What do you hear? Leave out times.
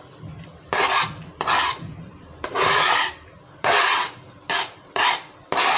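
Knife blade scraped repeatedly across a plastic cutting board, pushing finely chopped coriander off it into a bowl.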